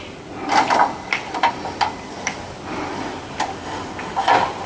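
Horizontal window blinds being tilted open, the slats and tilt mechanism giving a string of soft, irregular clicks and rattles, with a sharper click about four and a half seconds in.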